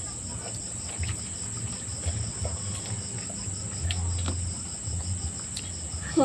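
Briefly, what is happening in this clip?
Crickets chirping steadily in the background, a continuous high trill with a quick even pulse, over a low hum. Faint scattered clicks of chewing and handling food come through now and then.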